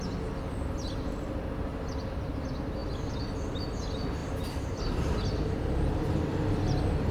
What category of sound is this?
Soundscapes > Urban